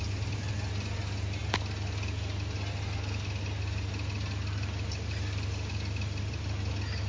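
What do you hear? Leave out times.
A steady low mechanical hum, as of a motor or fan running.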